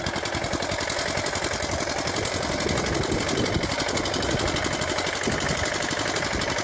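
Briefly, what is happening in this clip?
Engine of a walk-behind two-wheel tractor (power tiller) running steadily as it drives along, with a fast, even chugging.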